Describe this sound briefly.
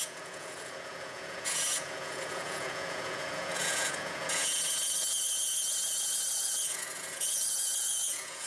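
Capstan lathe running with a drill in its chuck, fed into a steel part clamped in a V-block. About six harsh, rasping squeals of metal on metal come and go.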